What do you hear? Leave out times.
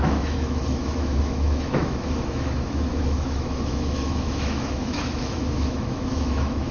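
A chalkboard duster being rubbed across a blackboard in repeated wiping strokes, with a few sharp knocks, over a steady low hum.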